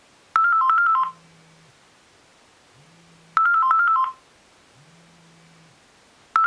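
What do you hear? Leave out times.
iPhone ringing with an incoming call.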